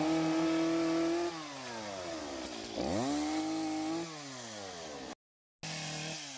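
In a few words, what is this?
chainsaw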